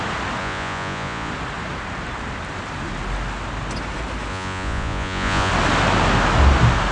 Soundscapes > Nature
Beach Ambience
beach, coast, field-recording, ocean, sea, sea-shore, seaside, shore, surf, water, waves